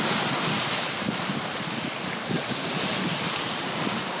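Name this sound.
waves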